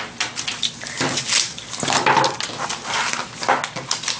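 Rustling and light knocks as a paper magazine is taken and handled on a wooden table, mixed with the scrape and bump of a phone being moved about.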